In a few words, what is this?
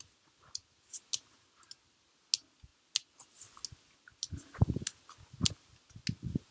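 forearm strikes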